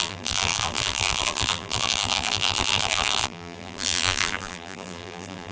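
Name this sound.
keyboard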